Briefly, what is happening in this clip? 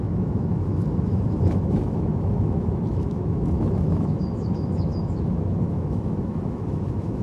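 Mazda NC Roadster (MX-5) with its top down driving along a forest road: steady engine and tyre noise heard from the open cabin.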